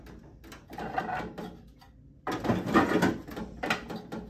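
Small clear plastic drawers being slid into the slots of a metal multi-drawer bin organizer: plastic scraping and clicking against the metal runners. It comes in two stretches, a quieter one and then a louder one after a short pause about two seconds in.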